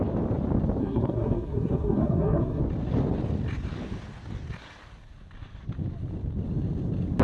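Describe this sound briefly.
Wind rushing over the camera's microphone on a ski slope, the noise swelling and fading in bouts.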